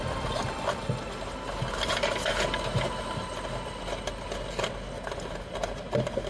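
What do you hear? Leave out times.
Cardboard packaging and a toy car being handled: rubbing, rustling and scattered taps and clicks as the car is worked out of its box insert.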